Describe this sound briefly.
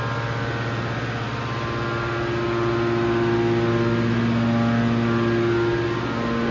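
Hydraulic metal baler line running.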